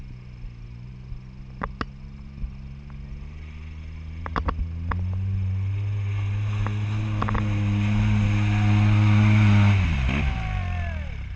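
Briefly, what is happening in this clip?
Polaris RZR side-by-side engine pulling through the river and up the bank.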